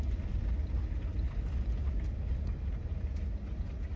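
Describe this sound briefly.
Van driving over a cobblestone street, heard from inside the cab.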